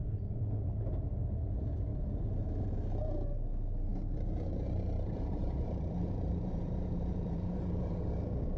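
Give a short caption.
Heavy truck driving at a steady speed: a continuous low engine hum and road rumble, with no gear changes or pauses.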